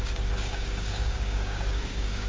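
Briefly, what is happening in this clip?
Steady low hum with faint, scattered ticks and rustles of a metal crochet hook working cotton yarn.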